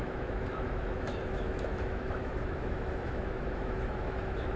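Steady running noise of a Taiwan Railway EMU800 electric multiple unit heard from inside the carriage: an even rumble with a constant hum and a few faint clicks.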